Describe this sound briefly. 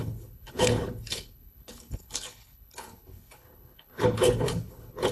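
Guillotine paper cutter cutting through paper cards.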